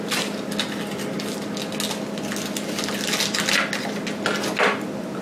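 Aluminium foil wrapper on a chocolate bar crinkling faintly as it is handled and unwrapped by hand, in short scattered spells, with a busier stretch in the middle and one sharper crackle near the end.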